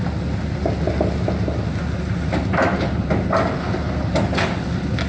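Pickup truck engine running steadily at low speed while it tows an empty flatbed trailer, with a few sharp metal clanks from the trailer about two and a half and three and a half to four and a half seconds in.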